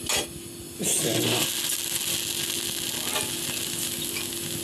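A sharp knock about a quarter second in. Then, from about a second in, a steady sizzle as a bread sandwich cooks in hot oil on a flat pan.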